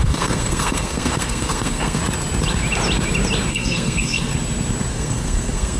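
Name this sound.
pony hooves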